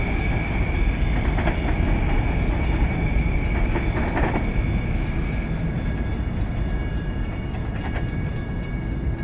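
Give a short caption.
Kawasaki M9 electric multiple-unit train running away along the track.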